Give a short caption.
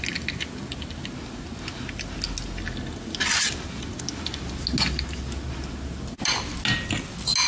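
Metal spoon and fork clinking and tapping against a serving bowl and a steel ring mould as salad layers are spooned in, about a dozen separate clinks spread unevenly.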